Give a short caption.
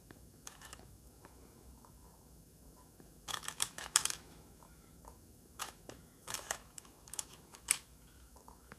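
Small plastic safety eyes being picked out of a clear plastic storage box: irregular rustling, clicking and rattling.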